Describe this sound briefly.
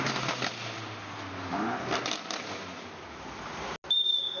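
A BMW M5's V8 engine as the car drives past, its pitch rising and falling.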